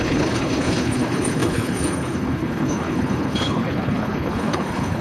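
Steady road and traffic noise with wind rumble on a helmet-mounted microphone while riding an electric scooter among other scooters in city traffic. A few faint short high beeps and ticks sound briefly partway through.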